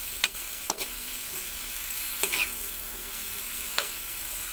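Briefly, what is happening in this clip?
Pork, tomatoes and onions sizzling in oil in a wok, stirred with a metal spatula that scrapes the pan and knocks against it now and then in sharp clicks.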